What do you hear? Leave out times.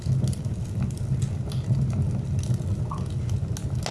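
Wood fire burning in a fireplace: scattered crackles and pops from the burning logs over a steady low rumble.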